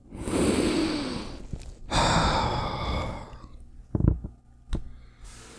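A man sighing heavily twice, long drawn-out exasperated exhales, the second with some voice in it, followed by a couple of soft knocks and a lighter breath near the end.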